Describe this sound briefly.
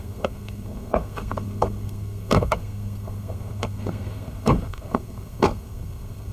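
Screwdriver working against a screw and hard plastic trim: a few sharp, irregular clicks and taps.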